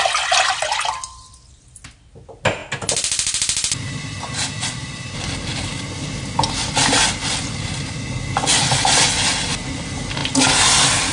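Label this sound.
pouring liquid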